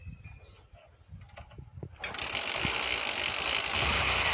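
Hero Glamour motorcycle being kick-started: light clicking and ratcheting from the kick-start mechanism, then about two seconds in a loud rushing noise sets in and grows louder near the end.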